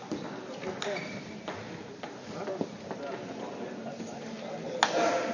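Table tennis ball in a doubles rally: sharp clicks roughly every half second to second as the celluloid ball strikes the table and the rubber-faced bats. A louder burst comes about five seconds in, over a murmur of voices in the hall.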